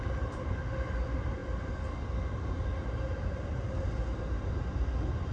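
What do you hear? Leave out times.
E231-series electric commuter train running along the line, heard from behind the cab: a steady low rumble of wheels on rails with a steady whine on top.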